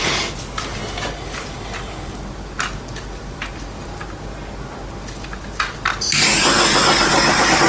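Handheld butane torch lit with a sharp click about five and a half seconds in, then burning with a steady hiss. Before that, only a few faint ticks.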